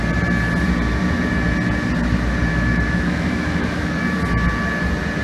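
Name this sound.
power tool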